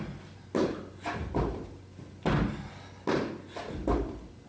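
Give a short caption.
A person doing burpees on rubber gym flooring.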